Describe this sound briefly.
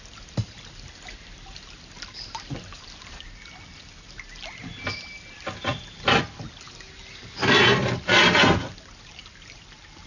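Water pouring and trickling over a wooden undershot waterwheel as it turns, with occasional sharp wooden knocks.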